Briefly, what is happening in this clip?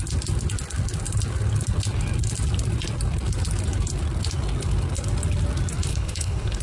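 Wood campfire crackling: irregular sharp pops and snaps over a low, steady rumble.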